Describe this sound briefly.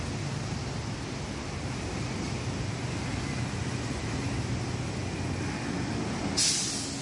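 Steady road traffic: cars, motor scooters and buses passing on a multi-lane city avenue, a constant low rumble.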